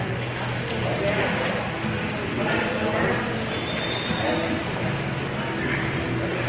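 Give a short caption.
Hoofbeats of a cutting horse and cattle moving through soft arena dirt, with people's voices murmuring in the background.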